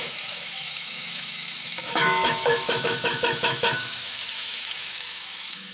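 Chopped onion being scraped off a wooden cutting board into an enamelled pot, over a steady hiss. About two seconds in, the board knocks against the pot in a quick run of about eight ringing taps lasting under two seconds.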